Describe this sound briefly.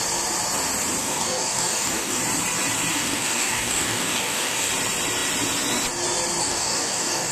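Large sawmill band saw running and ripping a timber plank lengthwise: a steady, unbroken rush of machine and cutting noise with a strong high hiss.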